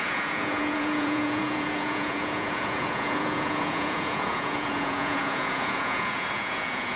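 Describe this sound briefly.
Stone CNC router's spindle running at high speed: a steady whine over a hiss, with a mid-pitched tone that fades in and out.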